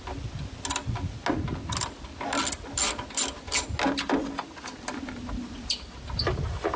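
Socket ratchet with a 12 mm socket loosening a bolt, its pawl clicking in short irregular runs as the handle is swung back and forth. The clicks are thickest around the middle.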